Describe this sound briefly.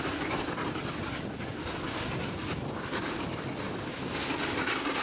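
Steam-hauled passenger train, led by an LMS Royal Scot class 4-6-0, passing close by while working hard uphill. The coaches clatter over the rail joints.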